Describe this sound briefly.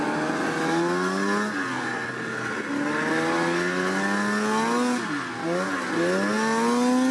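Arctic Cat ZR 600 snowmobile's two-stroke engine running under way, its pitch rising and falling many times as the throttle is opened and eased off. In two short stretches the pitch wavers rapidly.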